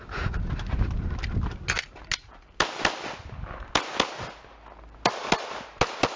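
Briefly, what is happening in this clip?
Semi-automatic pistol fired in quick pairs of shots, about seven pairs in all.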